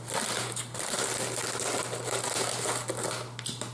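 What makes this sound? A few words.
chip bag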